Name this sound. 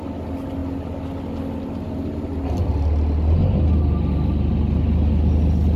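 boat engine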